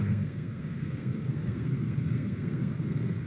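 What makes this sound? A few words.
computer keyboard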